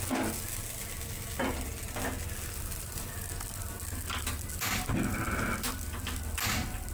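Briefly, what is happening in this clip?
Spatula scraping and knocking against a metal frying pan and the rim of a steel pot as fried spice paste is scraped into the water, with scattered clinks throughout.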